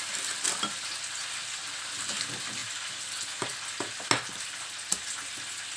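Belyashi (meat-filled yeast-dough pies) frying in oil, a steady sizzle, with a few short knocks from a wooden rolling pin on the table.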